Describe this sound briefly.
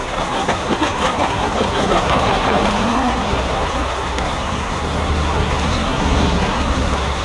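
Small brook running and trickling through a blockage of logs and litter.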